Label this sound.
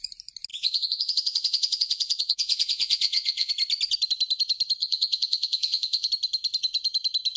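songbird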